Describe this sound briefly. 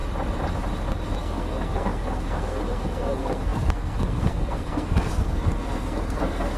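Fishing boat's engine running with a steady low rumble, with knocks and rattles from the loaded trawl net being worked on the steel deck.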